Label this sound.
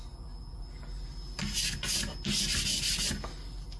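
charcoal on paper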